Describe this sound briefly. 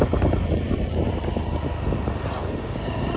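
Wind rushing and buffeting on the microphone of a moving motorcycle, with the machine's engine and road noise running underneath.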